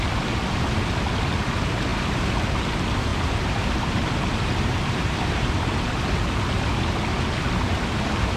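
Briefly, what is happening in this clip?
Steady, loud rushing water, an even unbroken noise with no changes.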